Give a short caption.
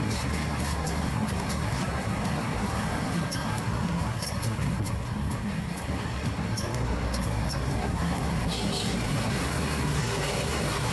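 Street traffic heard from an open pedicab on the move: a steady low road rumble.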